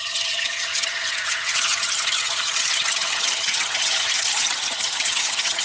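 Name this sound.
frying eggs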